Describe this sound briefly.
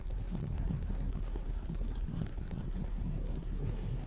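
Loud, steady low rumble of a moving vehicle, engine and road noise heard from inside the cabin.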